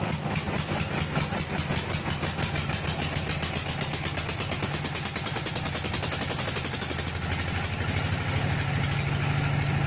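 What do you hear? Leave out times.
Engine-driven homemade bandsaw sawmill running steadily.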